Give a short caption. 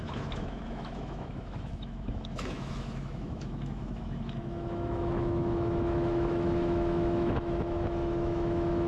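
Outboard motor running on a small boat underway, with rushing wind and water noise.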